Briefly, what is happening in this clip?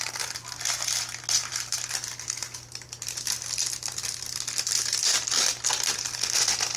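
Watch packaging crinkling and crackling in irregular handling as it is worked open, over a faint steady low hum.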